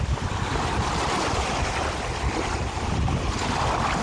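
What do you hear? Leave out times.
Small sea waves washing in and breaking on a sandy shore.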